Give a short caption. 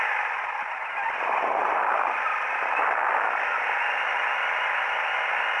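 Honda CRF250L's single-cylinder four-stroke engine running under way, heard thin and tinny through a small camera's microphone with wind noise.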